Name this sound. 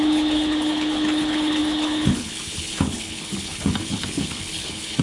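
sink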